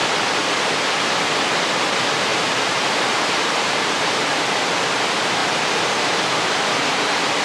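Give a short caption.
Steady, even rushing of a mountain stream, a constant hiss of flowing water.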